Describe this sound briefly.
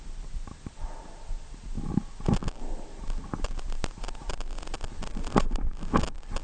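Bicycle rolling over wooden ramps and boards: a constant low rumble of tyres and wind on the microphone, broken by frequent knocks and rattles.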